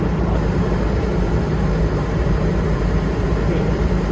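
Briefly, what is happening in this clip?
Steady low engine rumble heard from inside an airport apron bus.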